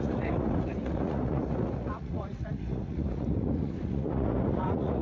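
Wind rumbling on the microphone during a ride in a moving vehicle, with short bits of talking over it.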